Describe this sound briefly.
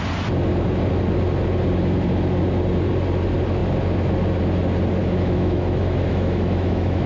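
Zenith CH 750 Cruzer light aircraft in steady cruise: constant engine and propeller drone mixed with heavy wind rush, heard from outside on the airframe.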